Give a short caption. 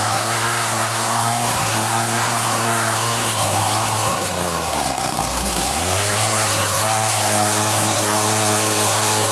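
Large two-stroke chainsaw ripping lengthwise through a timber beam to mill a plank. It runs at high revs, and its pitch drops briefly several times as it bogs under load.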